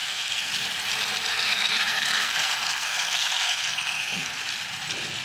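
Battery-powered Centy toy cargo train running on its track: a steady mechanical noise from its small motor and gears.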